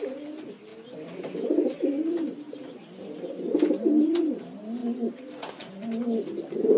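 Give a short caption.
Domestic pigeons cooing over and over, several birds overlapping.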